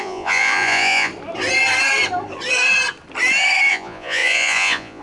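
An animal squealing over and over, about six high-pitched calls roughly a second apart.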